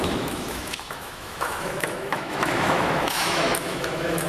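Table tennis rally: the ping-pong ball clicking off the paddles and the table in a quick, irregular series of sharp ticks.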